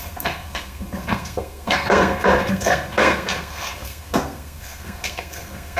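Office chairs being handled and shifted: scattered knocks, clicks and rattles of chair frames and parts, a cluster of sharper knocks about two to three seconds in.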